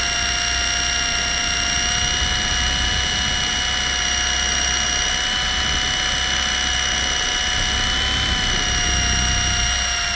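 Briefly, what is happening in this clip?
Blade 120 SR micro electric RC helicopter in flight, heard from a camera mounted on it: a steady high motor and rotor whine that dips and rises slightly in pitch now and then, over a low rumble.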